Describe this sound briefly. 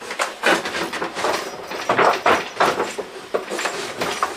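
Gas strut being fitted to a fold-down plywood workbench: clicks, knocks and rattles of bolts, nuts and an adjustable spanner against the wooden frame.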